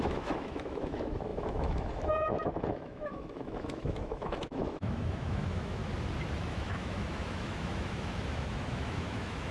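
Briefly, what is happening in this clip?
Mountain bike riding down a rough dirt forest trail, heard from on the bike: tyres crunching over dirt and stones, the bike rattling, and wind on the microphone.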